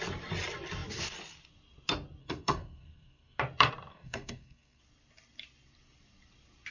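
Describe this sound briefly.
Cooking noises at a gas stove. A seasoning packet is shaken out over an aluminium pot, with a few sharp knocks.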